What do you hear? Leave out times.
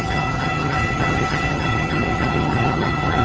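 Metra bilevel commuter cars rolling past and pulling away, a low rumble that eases as the train draws off, with steady high-pitched tones held throughout.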